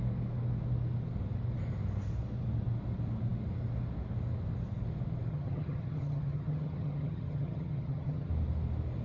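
Steady low rumble with a faint hum, unchanging throughout.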